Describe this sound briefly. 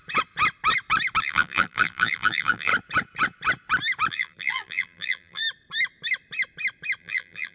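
A pair of white-tailed eagles calling together at the nest.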